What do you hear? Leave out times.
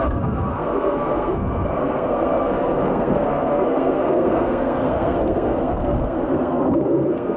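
Steady rushing water noise picked up by a camera held underwater, with a few low thumps.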